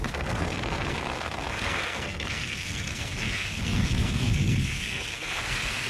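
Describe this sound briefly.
Wind rushing over the camera microphone with the steady hiss and scrape of skis sliding over hard-packed snow.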